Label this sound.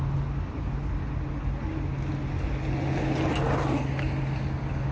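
road traffic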